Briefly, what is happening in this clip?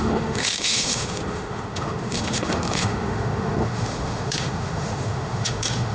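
Dead leaves crunching and crackling as they are crushed under a child's sandal sole on asphalt: scattered short crackles.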